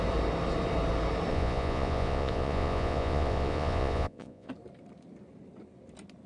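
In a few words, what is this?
turboprop engine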